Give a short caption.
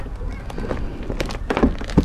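Spiky durian husk being prised apart by hand.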